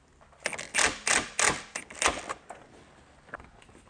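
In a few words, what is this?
door lock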